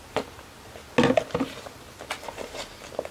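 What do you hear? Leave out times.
Hands unpacking a tyre repair kit: crinkling plastic packaging, a paper leaflet rustling and irregular knocks as the parts are picked up and set down on a hard surface.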